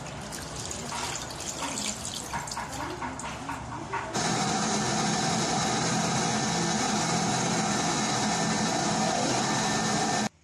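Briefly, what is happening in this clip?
Hands being washed with splashing water at a washroom sink.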